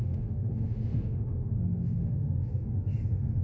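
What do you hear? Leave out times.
Steady low rumble of a car's engine and tyres running slowly on a gravel lane, heard from inside the cabin, with faint scattered crackles over it.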